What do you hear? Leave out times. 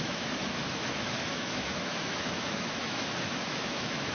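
Loud, steady rush of water from a stream swollen by bad weather, running unbroken throughout.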